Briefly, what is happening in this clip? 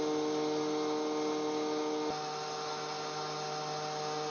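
CNC router spindle driving an end mill through 5083 aluminium plate, a steady whining cut over a hiss. It is still a little fuzzy sounding but cutting cleanly with the resharpened-feeling original end mill.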